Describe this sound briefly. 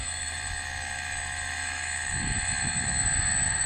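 Foam RC seaplane's electric motor and propeller whining, its pitch stepping up in stages with throttle.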